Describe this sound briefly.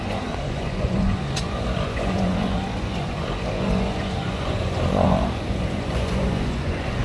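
Handheld electric polisher running against a fibreglass boat hull, a steady low motor hum that wavers slightly in pitch as it is worked.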